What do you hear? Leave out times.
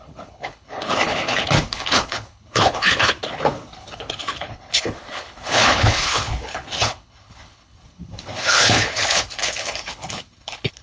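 Clear plastic packaging crinkling and tearing in irregular bursts as it is handled and pulled open, with a few knocks of the box and its contents.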